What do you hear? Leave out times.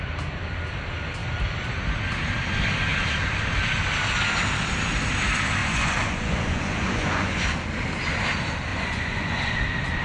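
Boeing 737-800's CFM56-7B turbofan engines on landing, a jet roar with a high whine.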